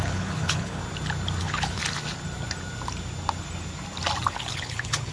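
Hands squeezing and rinsing shredded banana blossom in a basin of water: irregular small splashes and drips, over a steady low hum.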